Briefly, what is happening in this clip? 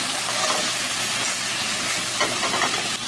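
Food frying in a pan: a steady sizzling hiss.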